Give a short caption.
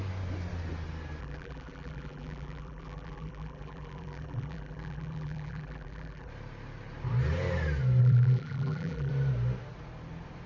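Motorcycle engine running while riding.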